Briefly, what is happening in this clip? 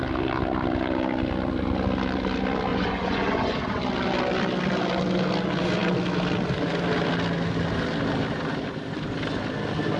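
Bell UH-1 Huey helicopter flying past, its two-bladed main rotor beating steadily.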